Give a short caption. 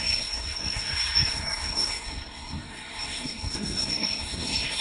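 A cog railway steam locomotive backing up: steam hissing over an uneven low rumble.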